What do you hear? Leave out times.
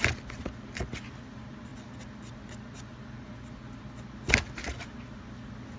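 Sharp knocks and light scratching on a cardboard shoebox.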